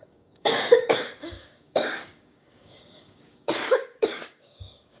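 A person coughing about five times in short fits: a pair about a second in, one at two seconds, and another pair near the end.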